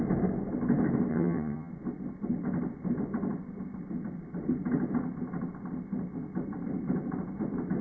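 Motorized Thomas & Friends toy train engines' motors whirring and wheels rattling on plastic track, in slow motion, so the sound is low and uneven.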